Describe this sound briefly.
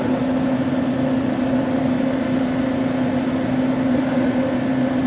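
Kalut pickup idling while stationary, with its electric radiator cooling fan running: a steady whoosh with a constant hum. The fan is on because the coolant has passed about 90 °C.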